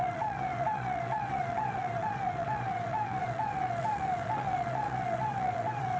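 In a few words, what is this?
siren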